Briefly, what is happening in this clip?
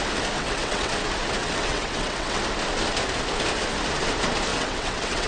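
Steady rain: a dense, even patter of countless small drop hits.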